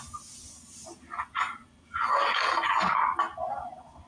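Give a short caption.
Brief, indistinct speech from call participants heard through a video call, in short scattered phrases.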